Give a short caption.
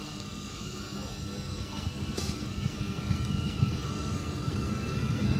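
Škoda EJ675 double-deck electric train approaching and passing on the adjacent track.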